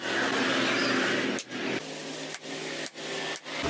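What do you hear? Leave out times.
Hand hammer striking red-hot steel rebar on an anvil.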